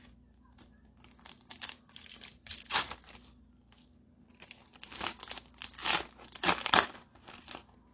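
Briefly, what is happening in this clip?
Foil wrapper of a Pokémon 151 booster pack crinkling and tearing as it is ripped open by hand, in two rustling bouts.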